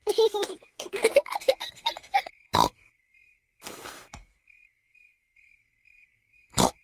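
Children giggling, with a few soft thumps. Then the quiet bedroom at night, where a cricket chirps faintly and evenly about three times a second.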